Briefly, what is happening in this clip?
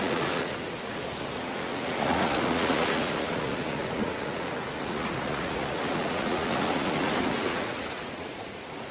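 Sea waves breaking and washing over rocks along the shore.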